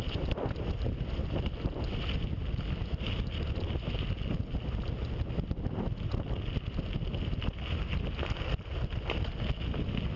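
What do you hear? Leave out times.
Wind rushing over a GoPro camera's microphone together with the rumble and rattle of a mountain bike rolling fast over a rough track.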